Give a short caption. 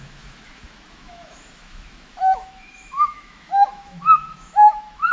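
Gibbons singing: a run of rising whoops that speed up.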